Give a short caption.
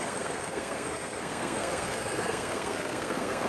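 Helicopter rotor and turbine noise heard from on board: a loud, steady drone with a thin high whine on top.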